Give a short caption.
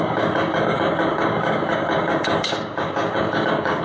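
Minsk 125's single-cylinder two-stroke engine idling with an even, fast pulse.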